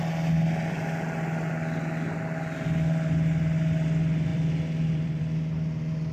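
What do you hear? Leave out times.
Low rumble inside a glider's cockpit as it rolls on the runway, with a couple of clicks.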